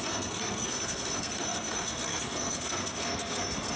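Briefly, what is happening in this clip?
High-speed vertical sachet packaging machine running: a fast, even clatter of mechanical clicks over a steady machine drone, with a thin, high steady tone.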